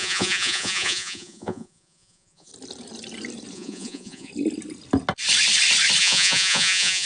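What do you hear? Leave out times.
Kitchen tap running into a glass bowl of red adzuki beans as a hand swishes them to rinse them, in several separate stretches broken by short gaps.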